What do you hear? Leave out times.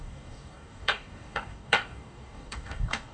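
Ratchet socket wrench clicking and clinking as it turns in a bolt holding an outboard motor's lower unit gear case.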